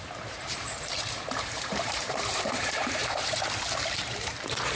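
A dog splashing through shallow river water after a thrown ball, its strides making short, irregular splashes over the steady trickle of the stream.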